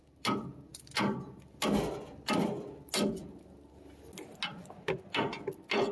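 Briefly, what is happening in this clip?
A hammer driving a screwdriver against a rusted, half-cut nut on a leaf spring shackle bolt to split it off.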